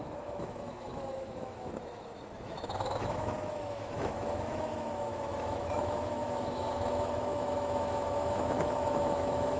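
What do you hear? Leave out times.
Hastings diesel-electric multiple unit 1001 running past at low speed, its coach wheels knocking irregularly over the rail joints.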